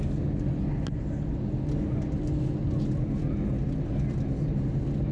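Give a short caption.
Airliner cabin noise during takeoff: a loud, steady low drone of the jet engines and airflow.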